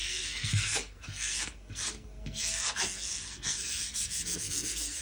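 Whiteboard eraser wiping marker writing off a whiteboard: a faint run of back-and-forth rubbing strokes with brief breaks between them.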